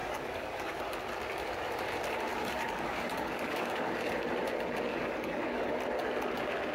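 Model railway coaches rolling past on OO gauge track: a steady rumble of small wheels on rail, with light clicks scattered through it. It grows a little louder through the middle of the pass.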